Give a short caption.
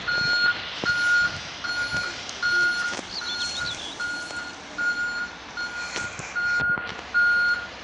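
A rear-loading bin lorry's reversing alarm beeping at an even rate on one steady pitch while the truck backs up, over the running of its diesel engine, with a few sharp knocks.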